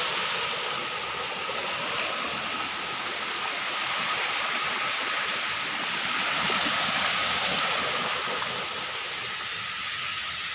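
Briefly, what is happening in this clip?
A small forest stream running and splashing over rocks in little cascades, a steady rushing water sound, with a faint steady thin tone underneath.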